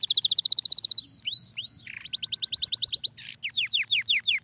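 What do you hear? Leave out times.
A white domestic canary singing in long phrases of fast trills and rolling notes.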